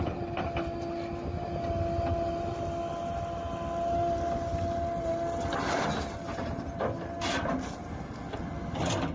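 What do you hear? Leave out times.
JCB 3DX backhoe loader's diesel engine running steadily under load while the bucket digs, with scattered clanks and knocks from the bucket and stones dropping into the steel tipper body as loads of murum are dumped.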